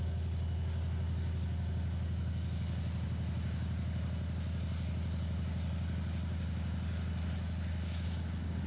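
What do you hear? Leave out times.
TE10-series diesel locomotives' 10D100 two-stroke opposed-piston engines working, heard as a steady low drone that slowly fades as the train draws away.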